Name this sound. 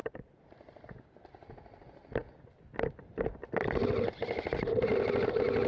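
airsoft gun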